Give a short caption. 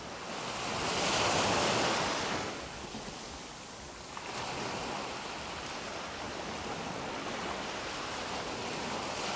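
Small Mediterranean waves breaking and washing up a sandy beach.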